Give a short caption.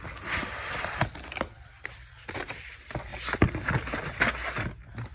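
Cardboard mailer box being handled and torn open along its tear strip: irregular scraping, rustling and sharp crackling tears in bursts.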